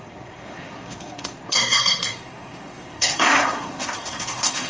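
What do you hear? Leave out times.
Wire whisk knocking and clinking against a glass mixing bowl of flour: three separate sharp clinks with smaller taps between them.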